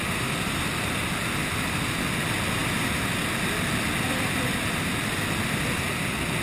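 Steady rush of the paraglider's airflow over the camera microphone, an even wind noise with no separate events.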